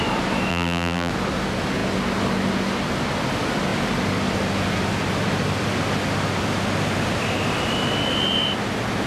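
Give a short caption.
Steady rushing noise of surf and wind, with the distant Packard Merlin V-12 of a P-51D Mustang droning faintly underneath, its pitch shifting as the plane manoeuvres.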